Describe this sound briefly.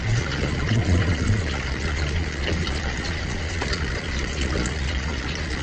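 Steady rain falling, heard faintly.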